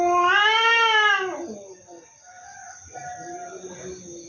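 Domestic cats yowling at each other in a territorial standoff: one long drawn-out wail that swells and rises in pitch in the middle, then falls away, followed near the end by another, quieter yowl.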